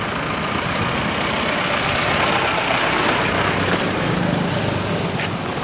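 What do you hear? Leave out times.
Street traffic: motor vehicle engines running and passing.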